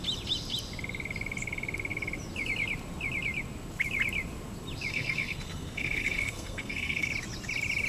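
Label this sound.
songbird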